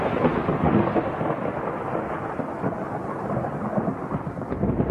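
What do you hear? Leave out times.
Rolling thunder over rain.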